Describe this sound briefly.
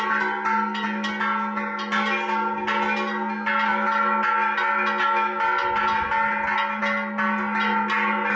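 A repique on several church bells.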